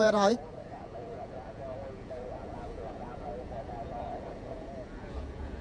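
Street background of faint, distant voices after a man's nearby speech stops about half a second in. A low vehicle engine rumble comes in near the end.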